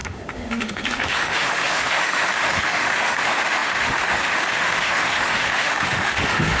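Crowd applauding, steady massed clapping that starts about a second in.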